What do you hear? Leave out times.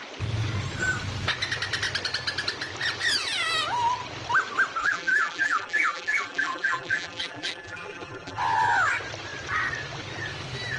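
Poksay hongkong, a laughingthrush, singing loud varied phrases over a steady rush of flowing water. There is a fast rattling run with down-sliding whistles.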